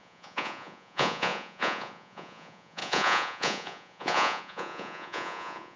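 Canon MF113w laser printer starting up just after being switched on. A run of sharp mechanical clicks and clunks comes from about half a second to four and a half seconds in. An internal motor then whirs steadily for about a second, and a last click follows near the end.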